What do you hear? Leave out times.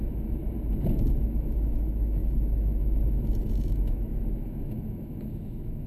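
Car driving on a wet road, heard from inside the cabin: a steady rumble of engine and tyres on the wet surface.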